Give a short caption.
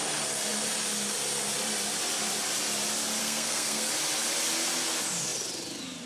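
Turbocharged diesel engine of a John Deere Pro Stock pulling tractor running flat out under load while dragging the weight sled.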